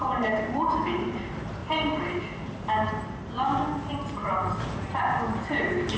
Ely, Station Rd, Cambridgeshire, Ely, UK - Diesel train stopped and departing
Diesel train stopped in train station and departing. Sounds from arriving travellers and public announcement
Train diesel arrêté en gare, puis re-démarrant. Annonce et bruits de voyageurs arrivant en gare.